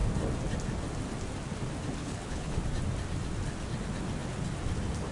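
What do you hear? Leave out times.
Heavy rain falling steadily, a dense hiss with a deep rumbling undertone.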